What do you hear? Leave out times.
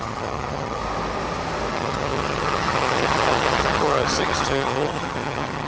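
Diesel bus engines and town-centre road traffic.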